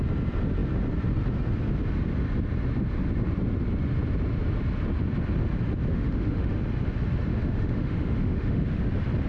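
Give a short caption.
Yamaha Ténéré 700 parallel-twin motorcycle cruising at a steady speed, its engine drone mixed with heavy wind rush on the microphone. The sound stays even throughout, with a faint steady whine above it.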